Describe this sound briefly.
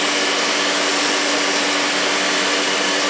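Bosch GTS 10XC table saw running steadily with its blade raised up through the slot it has just cut in a new zero-clearance insert.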